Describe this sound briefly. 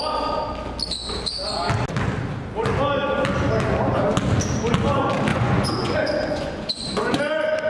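Basketball game sound in a gym: a ball dribbling on the hardwood floor, sneakers squeaking in short high bursts, and players' voices calling out, all echoing in the large hall.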